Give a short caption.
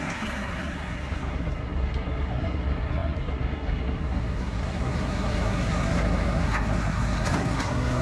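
Engine-driven hydraulic log splitter running steadily while red oak rounds crack and split apart on its wedge.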